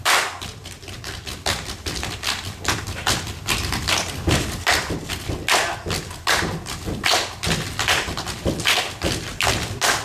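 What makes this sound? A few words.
percussion ensemble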